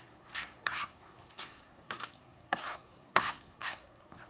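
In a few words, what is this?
stirring spoon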